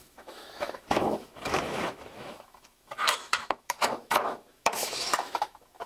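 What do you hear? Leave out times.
A roll of trim coil being lifted and loaded onto a coil dispenser's rollers: irregular metal clanks and knocks, with the rattle and scrape of the coil against the dispenser's metal stand.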